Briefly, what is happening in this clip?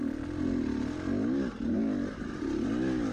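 Husqvarna TE300 dirt bike's two-stroke single-cylinder engine being ridden hard, the revs rising and falling constantly.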